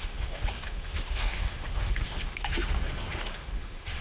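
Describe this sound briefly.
Kayak paddle strokes dipping and dripping in calm water, in an irregular rhythm, with a low rumble at times.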